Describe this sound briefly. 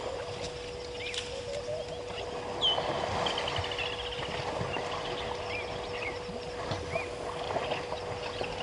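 Water splashing and sloshing as African elephants wade, roll and shove each other in a waterhole.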